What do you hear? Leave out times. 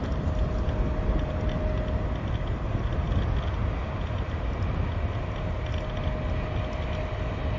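Rolls-Royce Trent XWB jet engines of an Airbus A350 on final approach.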